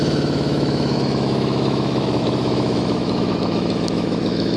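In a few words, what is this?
motorcycle engine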